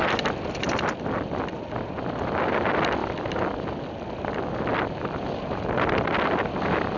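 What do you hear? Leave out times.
Fuji mountain bike descending dirt singletrack at speed: tyres crunching over the trail and the bike rattling with many sharp clicks and knocks over bumps, mixed with wind noise on the microphone.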